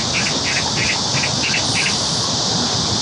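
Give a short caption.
Summer cicadas buzzing in a steady high drone that grows gradually louder.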